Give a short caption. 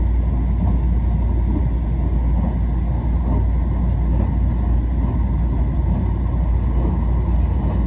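Running noise of a passenger train heard from inside the carriage.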